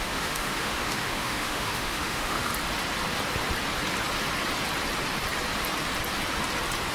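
Steady hiss like falling rain, with a few faint, sharp ticks scattered through it.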